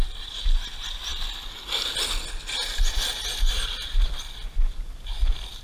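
Brushless electric motor of an ARRMA Siren 6S BLX RC truck whining as it is throttled across gravel, the pitch sweeping up and down about one and a half seconds in. Under it run regular low thuds about every half second, which are the loudest sounds.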